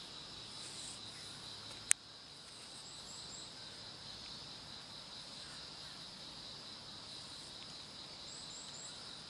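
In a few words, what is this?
insects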